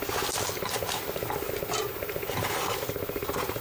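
Pieces of chopped rhubarb being pushed off a cutting board and dropped into a stainless steel saucepan: a few faint, scattered clicks and taps over a low steady buzz.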